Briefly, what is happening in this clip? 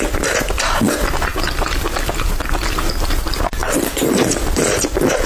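Close-up eating sounds: a person chewing and crunching food loudly, with many sharp clicks and wet mouth noises.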